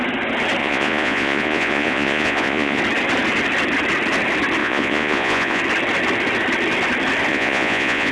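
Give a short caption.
A long freight train's cars (double-stack container cars, tank cars and autoracks) rolling past at close range: the steady, loud running noise of steel wheels on rail.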